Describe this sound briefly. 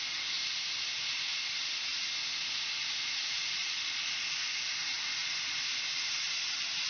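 English Electric Lightning's twin Rolls-Royce Avon turbojets running at taxiing power: a loud, steady high whine over a rushing noise.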